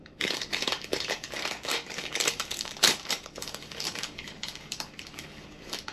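Clear plastic sweet wrapper crinkling and crackling as hands tear it open and peel it off a karukan manjū, with a sharper crackle about three seconds in.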